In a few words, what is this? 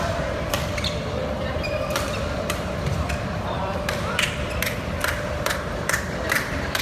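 badminton racket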